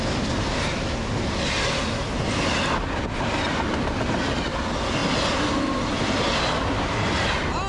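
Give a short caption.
Norfolk Southern GE ET44AC locomotive's multi-note air horn sounding for a grade crossing.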